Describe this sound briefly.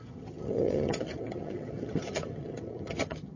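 Handling noises at a van's open rear doors: the quilted foil window insulation rustling as it is moved aside, sharp clicks and knocks of latches and fittings, and a sliding bike tray being pulled out, with footsteps in snow.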